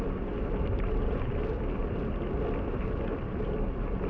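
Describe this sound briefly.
Strong wind buffeting the microphone in a steady low rumble.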